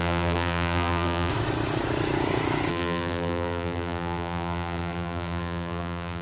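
A motor vehicle's engine running with a steady low hum that slowly fades away.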